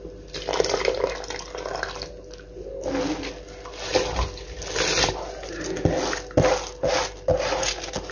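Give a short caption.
Raw long-grain rice poured from a steel bowl into a pot of simmering liquid.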